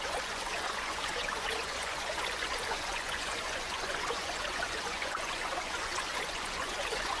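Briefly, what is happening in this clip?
Calm river water flowing steadily, a light, unbroken babble and trickle without deep rumble.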